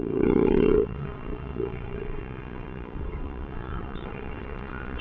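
Honda Click 125i scooter's single-cylinder engine running in slow traffic, a low steady rumble, broken near the start by a loud buzzy blare lasting under a second. A short high beep sounds near the end.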